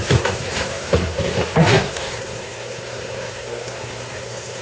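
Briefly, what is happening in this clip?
A few sharp knocks and rustles from handling.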